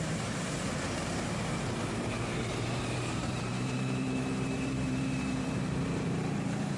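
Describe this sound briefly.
Steady road, wind and engine noise from riding a motorcycle in city traffic.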